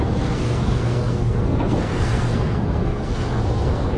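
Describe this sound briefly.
A Stabicraft 2050 aluminium boat running at cruising speed through choppy water: a steady outboard engine drone under heavy wind on the microphone, with the hull slapping into the waves and spray hitting again and again.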